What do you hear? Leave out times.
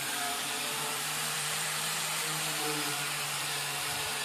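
Electric angle grinder running against the rusty steel frame of a tricycle sidecar, grinding off rust. Its motor hum wavers in pitch as the disc is pressed on and eased off, over a steady scraping hiss.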